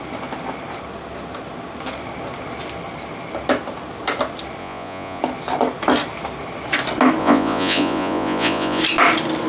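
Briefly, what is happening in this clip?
Stainless steel tong parts clicking and clinking together as they are handled and fitted at the pivot joints, in scattered bursts of small metal taps.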